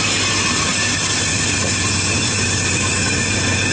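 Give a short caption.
DB class 218 diesel-hydraulic locomotive with an Intercity train drawing in close by: a steady low engine hum under a high squeal that rises slightly in pitch.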